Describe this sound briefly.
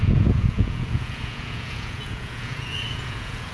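Road traffic: cars and trucks passing on a busy road. Several louder swells of low rumble and wind buffeting the microphone come and go.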